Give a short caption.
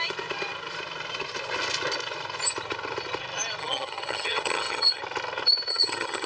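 Two-stroke trials motorcycle engine running at low revs as the rider climbs over rock.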